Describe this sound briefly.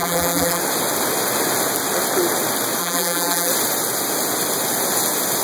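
Hail and heavy rain pelting the pavement in a thunderstorm: a dense, steady rush of countless small impacts.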